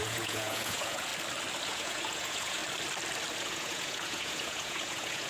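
Steady, even rushing hiss of forest ambience, with a sharp knock just after the start and a lighter one a little under a second in.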